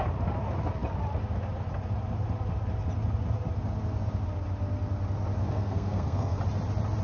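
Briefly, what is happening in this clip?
Caterpillar 953D track loader's diesel engine running under load, with a wavering whine rising and falling as the machine moves.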